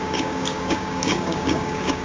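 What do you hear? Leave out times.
Close-up eating sounds of someone chewing a meal with chopsticks.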